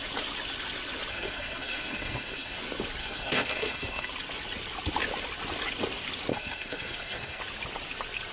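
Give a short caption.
Water trickling steadily.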